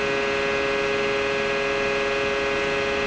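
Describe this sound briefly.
Steady hum of a compression testing machine loading a concrete cylinder.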